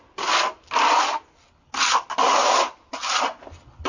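Steel trowel scraping fresh stucco texture coat across a stucco wall in about eight short, separate strokes, feathering the new texture out over a patched area.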